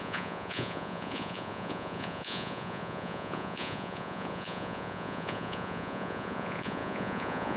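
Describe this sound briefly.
Small sharp clicks and taps of tools and parts being handled on an opened iPhone 7 Plus, about ten spaced irregularly.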